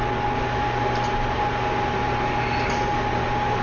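Three faint computer-mouse clicks, spaced a second or more apart, as an arc is placed in a CAD sketch, over a faint steady hum.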